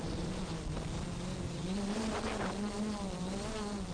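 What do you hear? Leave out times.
Multirotor drone's electric motors and propellers buzzing loudly close to the microphone: a steady whine whose pitch wavers gently up and down as the motors adjust.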